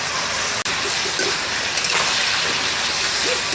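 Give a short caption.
Grated bottle gourd cooking in oil and its own released water in a pan: a steady sizzling hiss, with a few light clicks.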